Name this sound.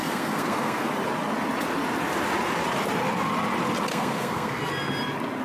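traffic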